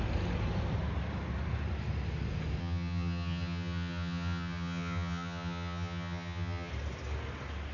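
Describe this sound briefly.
A steady, low engine rumble from a motor vehicle, with road traffic noise.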